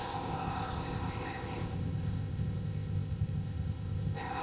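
Locomotive air horn sounding a steady multi-note chord: one blast that cuts off about two seconds in, then a second blast starting near the end. Underneath is the constant low road rumble of the car that is pacing the train.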